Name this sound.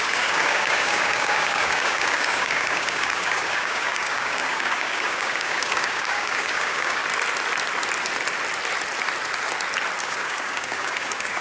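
applause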